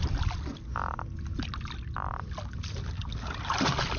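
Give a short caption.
Water splashing and sloshing around a small fishing boat over a steady low rumble.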